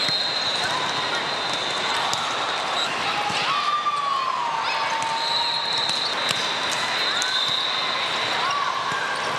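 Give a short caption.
Volleyball being played in a large, echoing hall: the steady din of many voices and players' calls, with scattered ball hits and short sneaker squeaks on the court.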